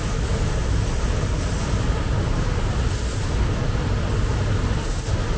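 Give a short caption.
Car body spray painting: a steady low rumble of air and machinery, with the hiss of a spray gun swelling in short bursts a few times.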